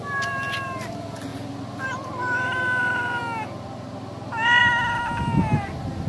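Pregnant grey tabby cat meowing three times, each call drawn out and dipping in pitch at its end; the middle and last calls are the longest.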